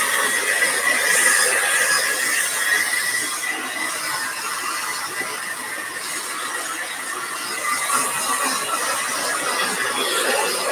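Hand-held hair dryer running steadily with a high whine, blowing over a raccoon pelt to dry and fluff the fur. The sound cuts out for a split second just after the start.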